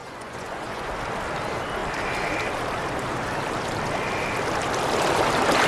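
Flowing river water, a steady rushing that fades in from silence and grows gradually louder.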